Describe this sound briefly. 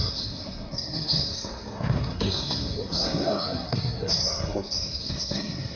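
Basketball bouncing on a hardwood gym floor, echoing in a large hall, over indistinct chatter of players and spectators.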